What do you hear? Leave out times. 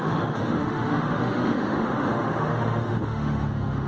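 Steady city street traffic: motorcycle and car engines and tyre noise.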